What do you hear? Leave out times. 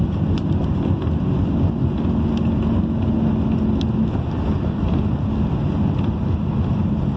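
Inside a moving bus: steady engine drone and tyre and road noise while cruising on a highway.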